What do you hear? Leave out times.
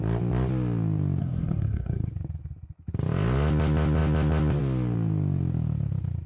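Honda MSX125 (Grom) single-cylinder four-stroke engine revved in place through a TYGA full stainless race exhaust with carbon can.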